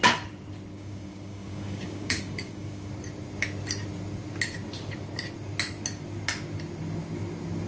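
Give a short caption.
Metal spoon clinking and scraping against a small ceramic bowl, stirring chopped parsley and garlic in oil, in many short irregular clinks.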